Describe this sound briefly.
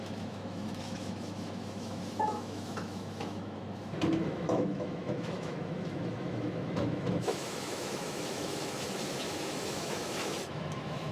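Bakery kitchen work noise: a steady machine hum under scattered clinks and knocks of utensils.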